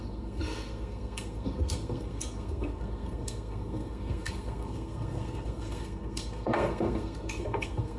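Hand-eating at the table: small clinks and scrapes on metal dinner plates, a small brass bowl tapping as broth is poured from it over rice, with a steady low hum underneath. A louder, ringing sound comes about six and a half seconds in.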